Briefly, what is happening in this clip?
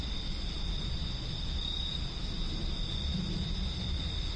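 Wind blowing at night as a low, uneven rumble, with a steady high trill of insects over it.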